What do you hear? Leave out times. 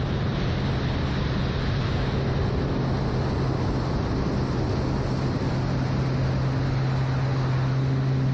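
Light aircraft's piston engine and propeller droning steadily under rushing wind noise.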